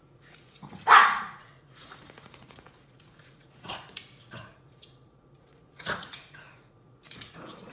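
Two shih tzus play-fighting over a dog bed, barking: one loud bark about a second in, then several shorter, quieter barks.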